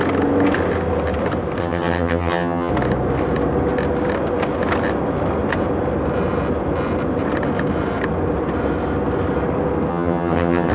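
Car cabin noise while driving: a steady engine hum under road and tyre rumble, with scattered light clicks and rattles.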